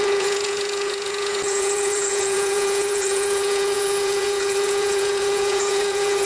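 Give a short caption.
Myford lathe running while a phosphor bronze piston blank is centre-drilled, tapped and turned.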